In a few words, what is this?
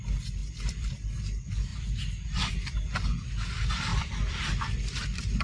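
dry leaves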